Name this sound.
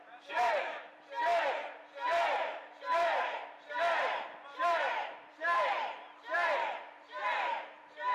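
crowd chant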